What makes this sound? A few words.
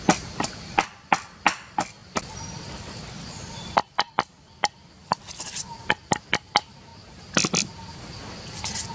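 mortar and pestle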